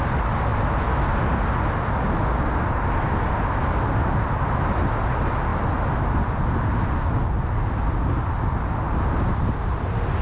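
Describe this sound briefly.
Steady outdoor street ambience dominated by a low rumble: wind buffeting the microphone, with traffic noise underneath.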